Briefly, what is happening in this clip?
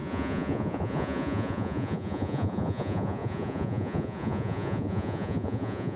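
Auto-rickshaw's small engine running steadily under way, mixed with road noise and surrounding traffic, heard from inside the open-sided cab.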